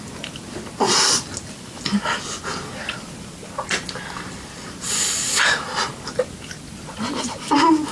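Stifled, breathy laughter: a few sharp bursts of exhaled breath, the loudest about a second in, with short wheezy gasps and a couple of clicks between them.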